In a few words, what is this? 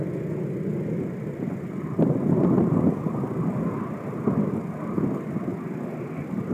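turf tearing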